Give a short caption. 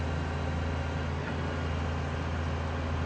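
Tree spade truck's engine running steadily while the operator works the spade's hydraulics, its low hum swelling in two long stretches as the blades move.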